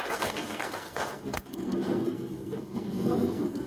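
Audience applause that dies away after a second and a half. Then a sharp knock and muffled rustling and rubbing as the presenter's clip-on microphone is handled against his clothing.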